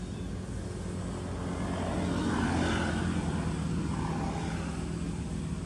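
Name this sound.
vehicle engine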